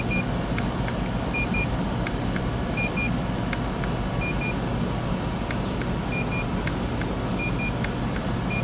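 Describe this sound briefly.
LG system air conditioner outdoor unit running with a steady low hum.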